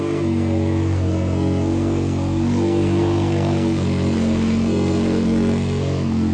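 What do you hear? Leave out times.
V-twin motorcycle engine held at high revs during a burnout, with the rear tyre spinning on wet pavement and hissing.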